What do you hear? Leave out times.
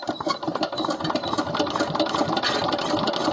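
A 16 hp KAM single-cylinder diesel engine ('Peter' engine) starting.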